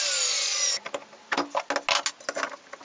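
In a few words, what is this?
drill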